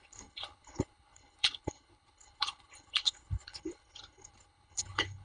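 Close mouth sounds of eating rice and fried leafy greens by hand: irregular wet smacks and chewing clicks, with one sharp click about a second in, over a steady high pulsing chirr.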